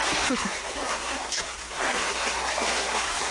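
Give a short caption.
Water sloshing and splashing around the legs of several people wading through shallow water.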